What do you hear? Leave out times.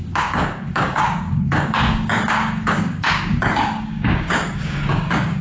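Table tennis rally.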